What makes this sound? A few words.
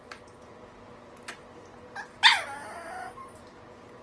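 dog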